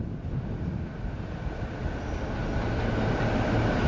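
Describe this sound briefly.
An E231-series electric commuter train pulling into a station platform.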